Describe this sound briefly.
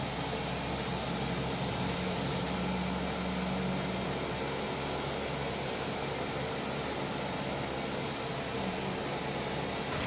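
Credo BN 12 city bus driving along a street, heard from inside the cabin: a steady low engine drone with road and rolling noise, the engine note stepping up and down a few times.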